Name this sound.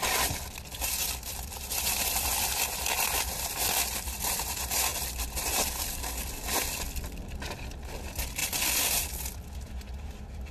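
packaging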